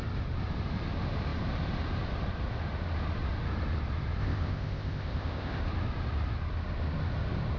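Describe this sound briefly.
Motor launch's engines running steadily at cruising speed: a loud, constant low drone, with a rushing noise of wind and water over it.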